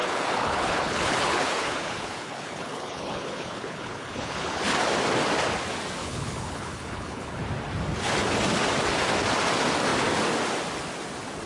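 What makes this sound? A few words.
ocean waves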